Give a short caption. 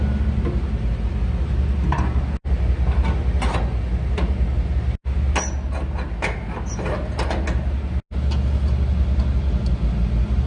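Scattered light metal clinks and taps as stainless steel gas-grill burner tubes are slid onto their gas fittings and dropped into place in the firebox, over a steady low rumble.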